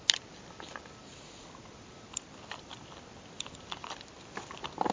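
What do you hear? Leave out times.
Small plastic toys handled on rough rocks close to the microphone.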